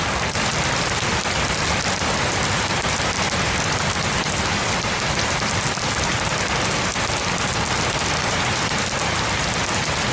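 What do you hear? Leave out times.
Steady rain falling on wet grass and puddled ground: an even hiss dotted with frequent sharp ticks of single drops.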